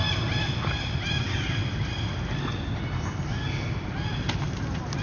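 Baby macaque giving a run of short, high-pitched squealing calls, each held at a steady pitch, with a few sharp clicks near the end.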